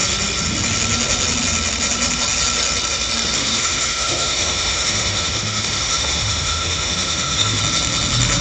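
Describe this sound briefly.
Metal chak-pur funnels being rasped with a metal rod to trickle coloured sand onto a sand mandala.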